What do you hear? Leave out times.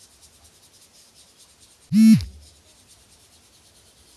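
Fine black felt-tip pen scratching faintly on thick watercolour paper in many short strokes.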